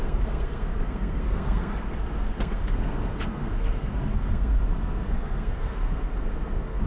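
Road and wind noise inside a 2017 Audi A4 cruising with its windows down, a steady low rumble. A few light clicks come in about the middle.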